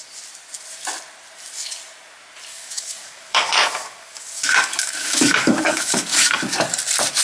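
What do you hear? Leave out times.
Rusty iron parts of an antique coal iron being handled and pried apart with a metal rod: irregular metallic clinks, knocks and scrapes in bursts, with quiet gaps between them.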